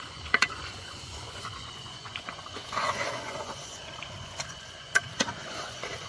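A metal ladle stirring mutton and onions in a cooking pot, with a few sharp clinks against the pot: a double one about half a second in and two close together past the middle. A thin, steady high-pitched whine runs underneath.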